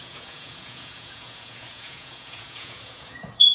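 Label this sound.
water tap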